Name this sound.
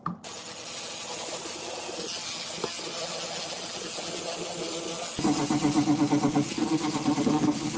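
faucet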